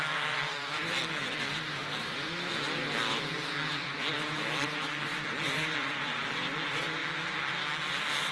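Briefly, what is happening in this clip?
A pack of two-stroke motocross bikes racing, many engines revving high and gliding up and down in pitch as they run through the gears.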